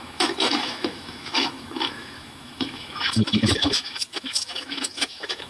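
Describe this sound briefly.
500-yen coins clinking against one another as they are picked up and stacked into piles on a wooden table: faint, separate clicks.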